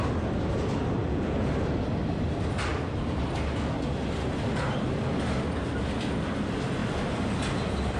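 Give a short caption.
A CSX diesel freight locomotive passes close by with its engine running, and loaded flatcars follow, rolling past with a steady wheel-on-rail rumble.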